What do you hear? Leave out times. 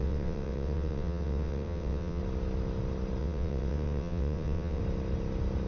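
Exhaust note of a 2012 Triumph Bonneville SE's 865 cc parallel twin through a British Customs Predator exhaust, recorded close at the pipe, running steadily at cruising speed.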